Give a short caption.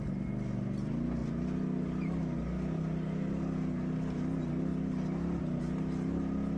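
Polaris RZR side-by-side engine heard from the cockpit, its note rising and falling with the throttle, with scattered clicks and rattles.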